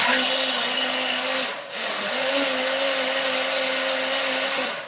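Countertop blender running, blending chopped pineapple, ginger and turmeric with water, with a steady motor hum. The motor drops out briefly about one and a half seconds in and again near the end, as if pulsed.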